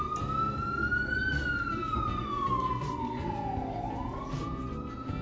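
Emergency-vehicle siren in a slow wail: its pitch rises for about two seconds, falls for about two and a half, then rises again.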